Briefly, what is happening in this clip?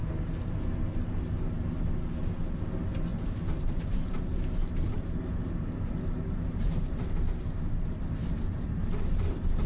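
Steady low road and engine rumble from inside a moving taxi's cabin.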